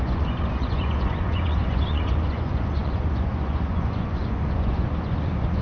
南太麻里橋, Taimali Township - On the river bank
On the river bank, Traffic sound, Bird cry, The cry of the crown, The distant train travels through
Zoom H2n MS+XY